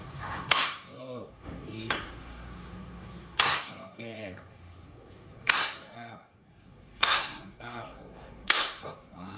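A club hammer strikes the steel rear trailing arm and torsion axle of a Peugeot 206 in seven heavy blows, about one every second and a half, each followed by a brief metallic ring. The blows are knocking the arm off the axle to get at its worn, loose torsion bearings.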